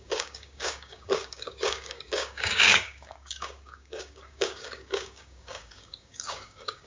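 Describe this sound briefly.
Close-miked crunching and chewing of crisp tortilla corn chips dipped in cheese sauce: runs of sharp crackling crunches.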